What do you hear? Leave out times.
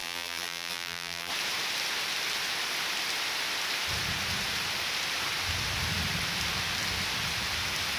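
Heavy rain falling steadily on standing water and leaves.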